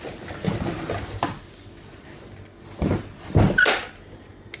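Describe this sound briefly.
Handling noise of objects being picked up and set down: scattered soft knocks and clicks.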